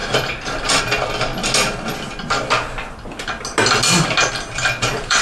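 Irregular metallic clicks and rattles from a crane-hung V8 engine and gearbox as they are tilted and shifted on the crane chain, with one louder clank about three and a half seconds in.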